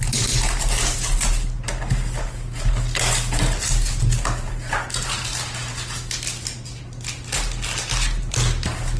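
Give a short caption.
Foil trading-card packs and their box being handled on a table: irregular crinkles, taps and clicks, with a few longer rustles, over a low steady hum.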